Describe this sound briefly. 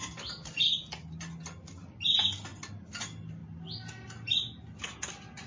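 Female great tit fluttering and hopping about a wire cage: wingbeats and sharp clicks of its feet on the wire and perch.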